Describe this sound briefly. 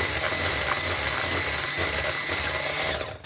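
Electric hand mixer beating a chocolate cake batter, its motor running with a steady high whine.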